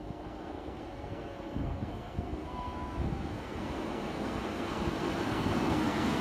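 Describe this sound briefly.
Diesel train running at the station platform.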